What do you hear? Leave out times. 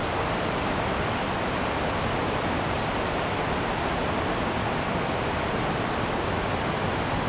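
River rapids rushing over rocks: a steady, even wash of white water.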